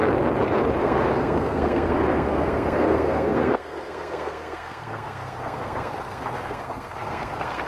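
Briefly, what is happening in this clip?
Wind rushing over the microphone on a moving Yamaha motorcycle, with the engine's steady hum underneath.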